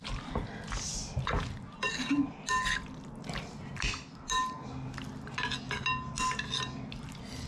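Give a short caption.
Metal spoon clinking against a glass mixing bowl while stirring sliced raw beef coated with cornstarch for a marinade.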